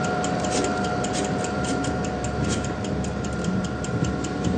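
Fast, even mechanical ticking, about six or seven ticks a second, over a faint steady whine.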